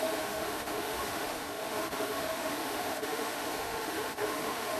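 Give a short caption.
Drum carder running, its large drum turning at a steady speed.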